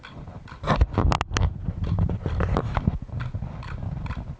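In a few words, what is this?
percussion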